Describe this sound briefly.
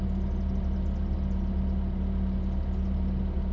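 Excavator's diesel engine running steadily.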